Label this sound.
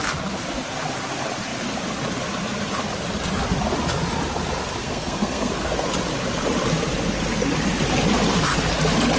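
stream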